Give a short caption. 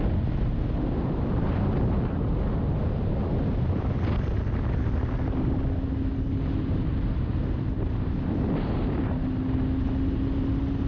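Motorcycle riding at road speed, with heavy wind buffeting on the microphone over the engine.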